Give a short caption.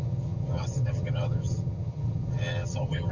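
A man talking inside the cabin of a moving pickup truck, over a steady low drone of engine and road noise.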